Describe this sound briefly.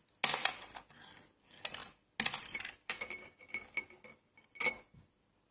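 Small silver jewellery pieces clinking against a drinking glass as they are dipped and moved in silver-cleaning liquid.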